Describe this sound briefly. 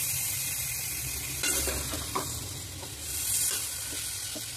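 Chicken pieces with onions, bell peppers and green chillies sizzling in a metal pan while being stirred, with frequent short clicks and scrapes of the spoon against the pan.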